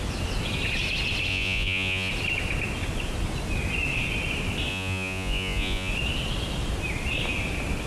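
Songbirds singing in the surrounding forest, short phrases following one another, over a steady low background noise.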